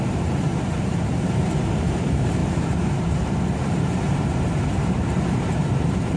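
Steady low rumble of driving noise inside the cabin of a 1979 Buick Regal V8 cruising on the freeway at a little over 75 mph, close to the top of its 85 mph speedometer.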